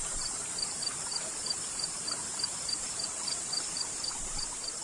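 Insects chirping: a regular high chirp about two and a half times a second over a steady high insect hiss. Brief low rumbles come near the start and about four and a half seconds in.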